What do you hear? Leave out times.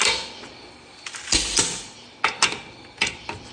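Half-inch click-type torque wrench on a car's lug nuts: sharp clicks, several in close pairs, the loudest.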